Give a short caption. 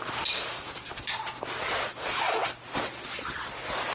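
Chest waders rubbing and rustling as they are pulled off, in a string of irregular scrapes.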